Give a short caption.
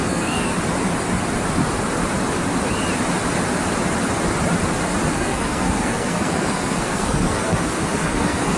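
Sea surf breaking on a beach, a steady wash of waves.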